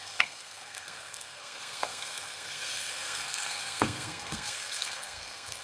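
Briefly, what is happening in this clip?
Marinated chicken leg pieces sizzling in hot vegetable oil in a pan.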